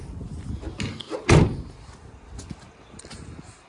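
Rear loading door of a Ford Transit Custom van slammed shut, a single loud sharp bang about one and a half seconds in, with a few faint clicks after it.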